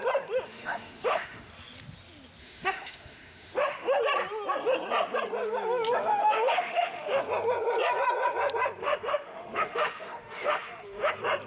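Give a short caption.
Several street dogs barking and yelping together, with long wavering cries in two stretches and short sharp barks between them.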